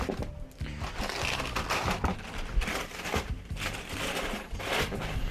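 Shoebox tissue paper crinkling and rustling as a sneaker is dug out of its box, with scattered sharper crackles.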